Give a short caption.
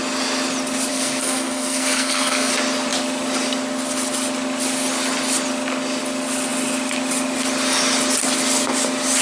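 Cotton cord rustling and rubbing in short, scattered bursts as net knots are tied and pulled tight around a plastic mesh gauge, over a steady low electrical hum.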